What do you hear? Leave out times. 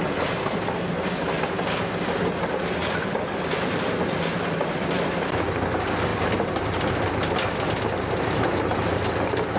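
Bucyrus-Erie 15B cable backhoe travelling on its crawler tracks.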